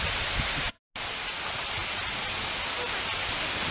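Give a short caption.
Steady rushing hiss of water spilling over a low river dam, with wind buffeting the microphone.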